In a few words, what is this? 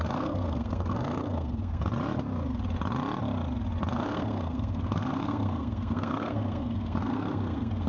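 motorcycle engine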